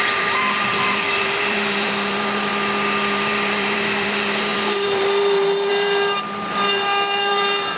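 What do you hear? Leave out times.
CNC engraving router at work on a bottle: the spindle whines steadily while a small engraving bit cuts the bottle's surface under water coolant, with a grinding hiss from the cut. A lower motor hum from the machine's axis drives switches on and off several times as the bit moves.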